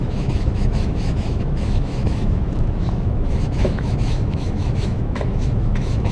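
Paintbrush stroking oil paint onto a stretched canvas: faint, repeated short strokes at an irregular pace.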